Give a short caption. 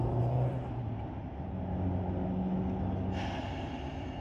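Class 47 diesel locomotive's Sulzer twelve-cylinder engine idling steadily while standing.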